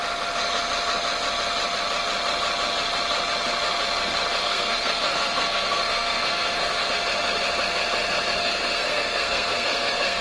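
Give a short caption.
Steady, even whir of a G-scale LGB model's small electric motor and gears.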